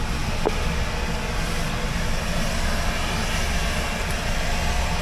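Outdoor street ambience: a steady low rumble with a faint hiss over it, and a single sharp knock about two-thirds of a second in.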